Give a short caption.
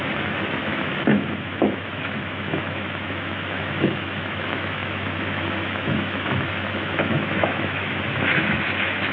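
Leaves and branches rustling, with a scattered run of sharp snaps and cracks, as a man pushes through shrubbery. Under it runs the steady hiss and hum of an old optical film soundtrack.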